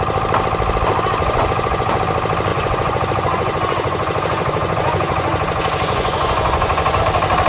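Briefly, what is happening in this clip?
Small diesel engine of a drum cement mixer running steadily at a constant speed.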